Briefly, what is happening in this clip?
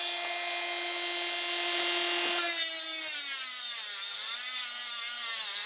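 Dremel rotary tool with a thin grinding disc, running at a steady high whine.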